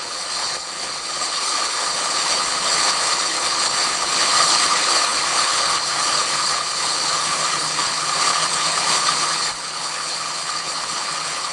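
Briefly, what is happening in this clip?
Heavy wind noise buffeting a camera sealed in a waterproof case on the outside of a Pontiac Fiero at track speed, with the car's engine faintly beneath.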